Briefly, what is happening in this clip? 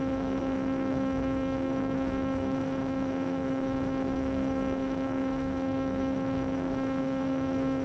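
A steady hum at one fixed pitch with overtones, unchanging throughout, picked up aboard the RC truck while it sits still.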